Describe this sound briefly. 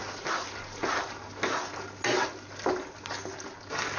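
Wooden spatula stirring chicken and chopped bell pepper through a thick sauce in a hot nonstick wok: a low sizzle under irregular scrapes and soft knocks against the pan.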